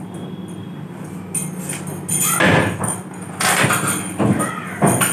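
A single hard knock about two and a half seconds in, followed by a few softer knocks and rustles.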